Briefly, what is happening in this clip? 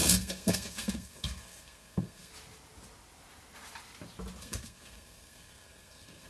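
Handling noise: plastic keycaps clattering in a plastic tub of liquid peroxide as a gloved hand works them, with scattered clicks and knocks.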